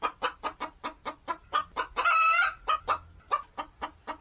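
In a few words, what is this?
cat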